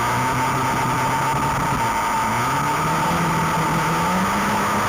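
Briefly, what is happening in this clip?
Loud ATV engines running, their pitch rising and falling several times as the riders throttle up and ease off.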